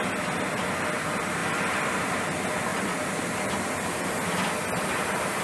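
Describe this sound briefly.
Goods train of covered and hopper wagons rolling past, a steady rushing noise of wheels on rail.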